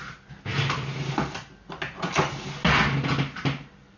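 Cling film rustling and crinkling as it is pulled and pressed around a ball of pasta dough on a worktop, with one sharp thump about three seconds in.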